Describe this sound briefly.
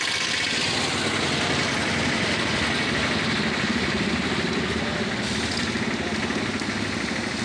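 Road traffic: motorcycles, an auto-rickshaw and a car pass close by one after another over a steady background of engine and tyre noise.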